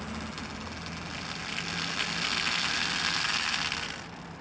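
Original 1936 Megow's hand-wound clockwork spring motor in a model cabin cruiser whirring as its gears spin the propeller in the air. The buzz grows louder about two seconds in and stops abruptly about four seconds in.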